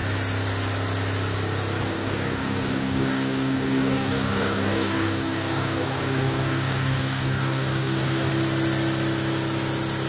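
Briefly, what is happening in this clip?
Detroit Diesel 4-53T turbocharged two-stroke mechanical diesel running on an engine dynamometer.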